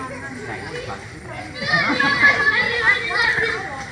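Children's voices in the background, talking and calling out as they play, louder in the second half.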